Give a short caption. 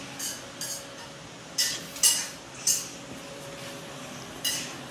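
Kitchen clatter.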